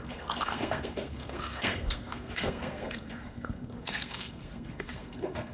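A person biting and chewing food close to the microphone: irregular small crunches and mouth clicks, the sharpest about two and a half seconds in.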